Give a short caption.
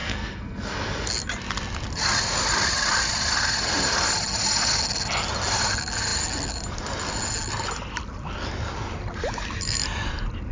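Penn Spinfisher spinning reel being cranked, its gears whirring steadily as the jig is retrieved.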